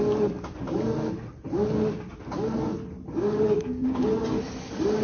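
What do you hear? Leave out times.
A Brastemp BWK14 14 kg top-load washing machine agitating a load of towels.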